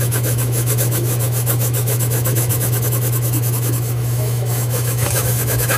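Gray coloured pencil shading on paper: quick, even back-and-forth scratching strokes, several a second, easing off around the middle and growing stronger near the end.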